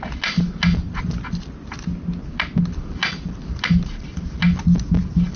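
A dozen or so light, irregular clicks and taps of small metal engine parts being handled and fitted during engine assembly.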